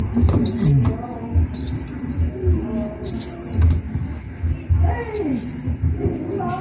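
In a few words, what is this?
pigeon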